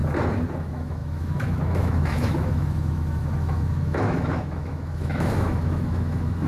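Hitachi tracked excavator's diesel engine running steadily while its bucket tears into a wood-frame house, with a crash of breaking timber and falling debris every second or two.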